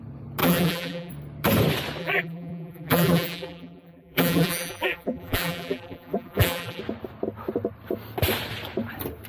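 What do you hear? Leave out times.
Firearm shots fired one at a time on a practical-shooting stage.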